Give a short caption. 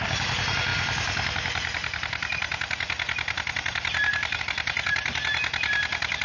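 1947 SOLO H8 stationary engine running steadily, a fast even patter of firing beats, driving a flat belt to a saw bench.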